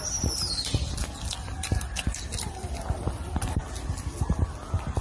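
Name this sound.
monkey suckling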